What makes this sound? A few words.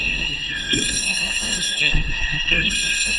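fire alarm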